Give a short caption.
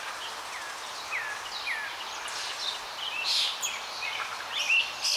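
Birds chirping and singing in many short, high calls over a steady background hiss.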